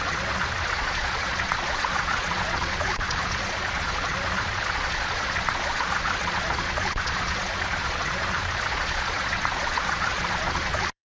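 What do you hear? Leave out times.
Steady rush of running stream water, starting and stopping abruptly.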